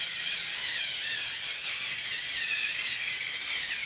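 Small battery-powered 5-in-1 facial cleansing brush running with its round massage head pressed against the cheek: a steady, even motor whir with a hiss from the head rubbing over the skin. The motor is weak and has little power, by the owner's account.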